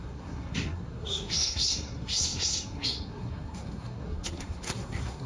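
A wild bird chirping: a quick series of about six short, high notes between one and three seconds in. A few faint rustling clicks come before and after.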